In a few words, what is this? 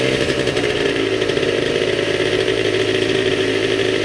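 motorcycle engine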